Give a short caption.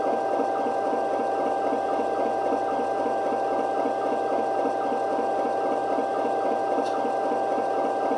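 Model-train sound decoder playing a recorded GE FDL-16 diesel prime mover through a tiny speaker.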